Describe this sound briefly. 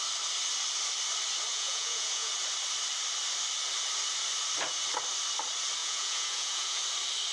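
Large sawmill band saw running and cutting through a thick timber baulk: a steady, loud, high hiss.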